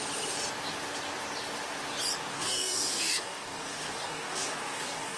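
Piglets squealing: a high-pitched squeal at the start, a short one about two seconds in, and the loudest and longest squeal about two and a half seconds in, over a steady background din.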